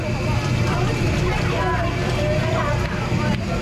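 Busy market ambience: distant voices over a steady, dense noise.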